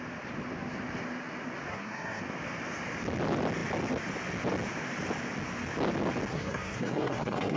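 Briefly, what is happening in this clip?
Weed-removal train hauled by DR class 203 diesel locomotives passing: a steady rumble of wheels on rail with the diesels running, broken several times by clusters of clattering.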